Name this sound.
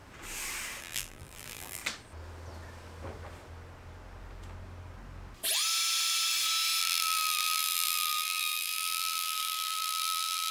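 trim router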